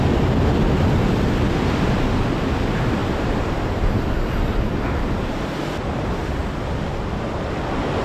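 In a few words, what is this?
surf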